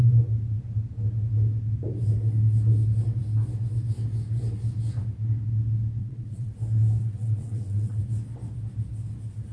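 Dry-erase marker hatching on a whiteboard: runs of quick back-and-forth scratchy strokes, faint over a steady low room hum.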